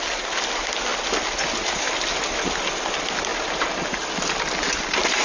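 Bicycle tyres rolling over paving: a steady hiss full of small ticks and rattles. Near the end comes a louder run of knocks and clatter.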